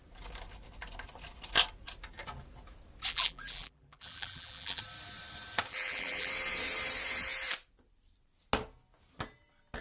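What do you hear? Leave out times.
Handling of a Greenworks cordless circular saw on a workbench: scattered clicks and knocks as its base and levers are set and adjusted.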